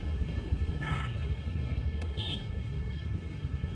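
Steady road traffic rumble with two short vehicle horn toots: a lower one about a second in and a higher, briefer one a little before the middle.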